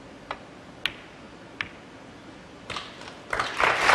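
Snooker balls clicking: a cue tip striking the cue ball and ball-on-ball contacts, three sharp clicks in the first two seconds as a red is potted. Audience applause starts building near the end.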